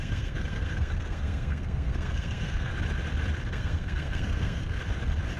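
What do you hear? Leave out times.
Cruiser motorcycle engine running steadily at road-cruising speed, heard from the rider's seat, with a constant low rumble and no change in pace.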